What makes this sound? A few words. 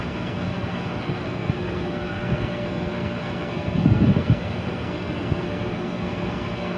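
machine hum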